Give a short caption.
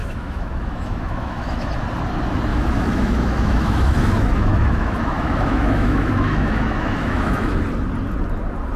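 City street ambience heard while walking: a steady low rumble with scattered sharp clicks.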